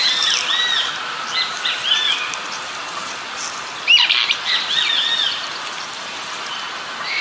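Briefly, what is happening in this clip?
Morning chorus of several Atlantic Forest bird species calling and singing together, among them great kiskadee, highland elaenia, white-shouldered fire-eye and southern beardless-tyrannulet.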